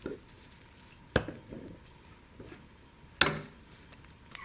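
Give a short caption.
Irregular metallic clicks, taps and knocks of hand tools on the fuel tank's sending unit fittings and retaining ring.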